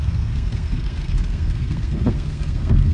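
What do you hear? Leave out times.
Steady low rumble inside a car's cabin in slow traffic.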